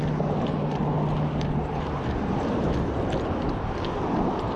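Wind rumbling and buffeting on the camera microphone, a steady dense noise, with a low steady hum underneath that stops about two seconds in.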